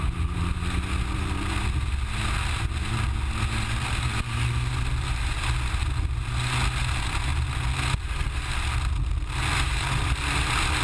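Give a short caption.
Mitsubishi Lancer Evo IX rally car's turbocharged four-cylinder engine revving hard, its pitch climbing again and again as it accelerates, with heavy wind and road noise on a camera mounted on the car's side.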